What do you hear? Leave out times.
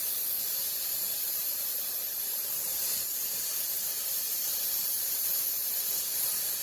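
Handheld plasma cutter cutting steel: a loud, steady hiss of the air-driven arc.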